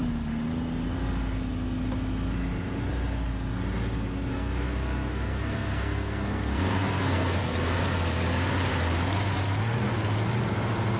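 Ski-Doo Skandic snowmobile running under way through deep snow, towing a loaded sled. The engine note is steady at first, then about six and a half seconds in it drops lower and turns louder and rougher.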